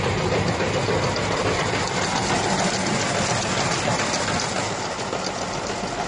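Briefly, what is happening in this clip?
Wire harness braiding machine running just after start-up: a fast, dense, steady clatter of its bobbin carriers circling the braiding track.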